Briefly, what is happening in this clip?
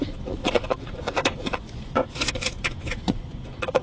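Irregular small clicks, taps and knocks of hands and small tools working at the neck joint of a steel-body resonator guitar, coming in scattered clusters.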